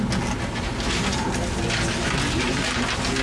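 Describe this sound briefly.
Classroom room noise: pens scratching and paper rustling in short, irregular strokes as students write, over a faint murmur of voices.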